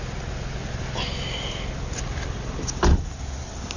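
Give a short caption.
Steady low hum of the Kia Morning van's engine idling, heard from inside its cargo area, broken by a few sharp knocks.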